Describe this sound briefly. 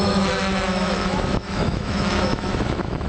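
Grain-handling machinery running: a loud, steady drone with a strong low hum and a thin high whine.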